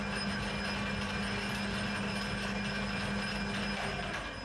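Homemade metal lathe running: the belt-driven motor hums steadily and the South Bend change-gear train turns in mesh. About four seconds in, the stop button clicks and the machine begins to wind down.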